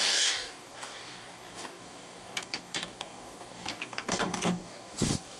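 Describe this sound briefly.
Door and handling noises.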